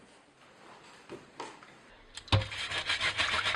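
A few faint clicks as the bare metal air-filter housing is handled, then, about two and a half seconds in, loud rapid scrubbing strokes as the housing and its mesh are rubbed clean by hand with water in a stainless-steel sink.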